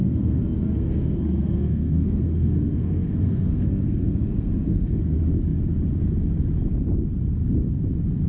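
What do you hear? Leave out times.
Yamaha WR155R's single-cylinder four-stroke engine running under way, with wind rumbling over the camera microphone.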